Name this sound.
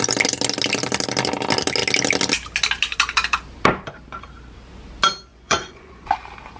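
chopsticks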